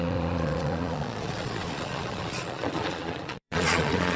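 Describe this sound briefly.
Diesel dump truck reversing.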